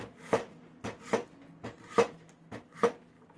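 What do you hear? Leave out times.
Chef's knife chopping raw butternut squash on a wooden cutting board.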